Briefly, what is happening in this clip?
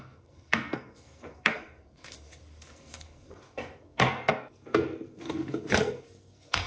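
Kitchen utensil sounds: knocks and clinks of bowls, jugs and lids.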